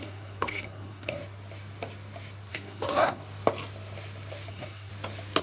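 A metal ladle stirring onion-tomato masala frying in oil in an aluminium kadai. It knocks against the pan's side roughly every half second to second, with one longer scrape about three seconds in.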